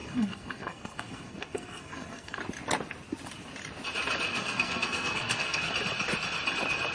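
A couple of sharp knocks about a second apart, a few lighter clicks, then from about halfway a steady, continuous rattling clatter.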